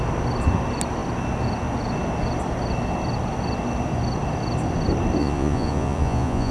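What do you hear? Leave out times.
Night insects, crickets among them, chirping steadily in fast high-pitched pulses over a low rumble.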